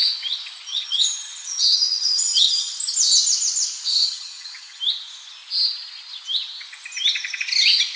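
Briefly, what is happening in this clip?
Birdsong from several small birds.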